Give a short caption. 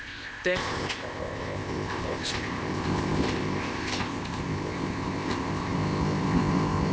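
A motor vehicle's engine running steadily under load, with rough noise.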